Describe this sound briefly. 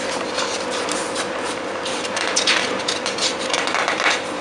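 Pages of a large hardcover photobook being turned by hand: soft paper rustling.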